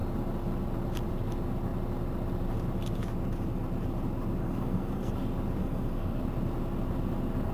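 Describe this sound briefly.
Iveco Urbanway 18 articulated city bus idling at a standstill, its rear-mounted engine giving a steady low drone with a constant hum.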